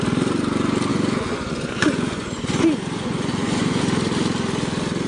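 Small gas engine on a converted Power Wheels ride-on Mustang running steadily as the car is driven, with rapid, even firing pulses.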